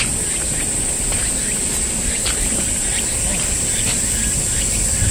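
Steady high-pitched insect drone with a low outdoor rumble underneath and a few faint short chirps.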